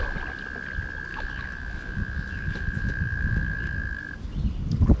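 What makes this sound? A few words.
frog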